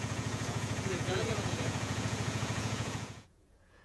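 A vehicle engine running steadily with a low even throb under a dense hiss, cutting off about three and a half seconds in.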